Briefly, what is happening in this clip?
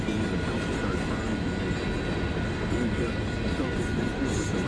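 Empty coal train cars rolling past at a grade crossing, a steady rumble and clatter of wheels on the rails with a few faint high wheel squeals. The crossing bell keeps ringing as a steady high tone over the top.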